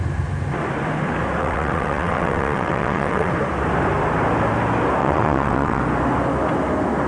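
Steady engine and motion noise of a vehicle running, coming in suddenly about half a second in and holding steady.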